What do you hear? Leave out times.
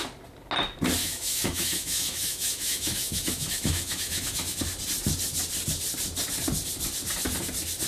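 Chalk rubbed back and forth over a chalkboard in rapid scratchy strokes, with a few brief pauses.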